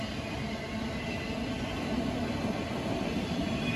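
CN 273, a Canadian National freight train, rolling past on the rails: a steady, loud rumble of wheels and cars, with faint high wheel squeals now and then.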